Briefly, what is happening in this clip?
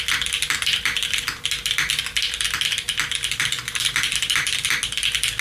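Typing on a Bakeneko60 custom mechanical keyboard with lubed Cherry MX Hyperglide Black linear switches, an aluminum plate and GMK keycaps: a fast, dense run of clacks.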